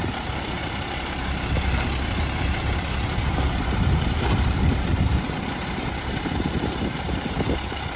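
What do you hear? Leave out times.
Mack LE garbage truck idling with a steady rumble.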